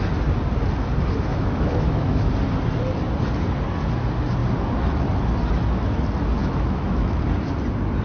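Steady city street noise: a broad, even hiss over a low traffic rumble.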